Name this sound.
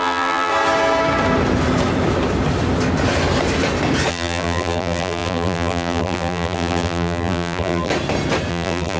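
freight train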